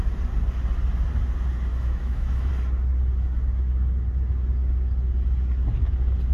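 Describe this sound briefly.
Car driving, heard from inside the cabin: a steady low rumble of engine and tyres on the road.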